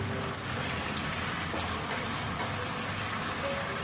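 Ground pork in sauce sizzling in a nonstick frying pan, with a cornstarch-and-water slurry just stirred in. A wooden spatula stirs it, giving a few light scrapes and taps against the pan.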